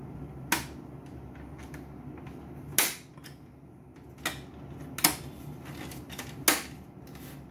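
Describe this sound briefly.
Sharp clicks and snaps of plastic parts as an HP LaserJet printer's scanner unit is handled and fitted by hand, about a dozen at irregular intervals, over a steady low hum.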